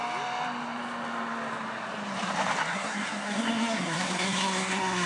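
Peugeot 207 rally car's engine running hard through a dirt corner, its note stepping down and back up with the throttle. The rush of tyres on loose dirt grows louder from about one and a half seconds in as the car comes closer.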